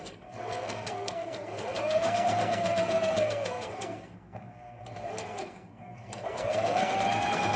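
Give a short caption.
Electric household sewing machine stitching in four short runs, with short stops between them. The motor whine rises and falls in pitch with each run as it speeds up and slows down, over a rapid even needle clatter.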